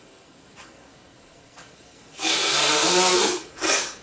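A person with a runny nose gives one long, loud snort through it about two and a half seconds in, followed by a shorter one near the end; two faint clicks come before it.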